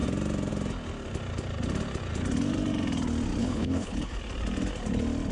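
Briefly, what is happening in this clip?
Dirt bike engine running, revving up and down over and over as it rides the trail.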